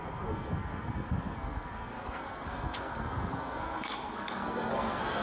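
Road traffic from a busy city street: a steady low rumble of passing cars, with a few light clicks scattered through it.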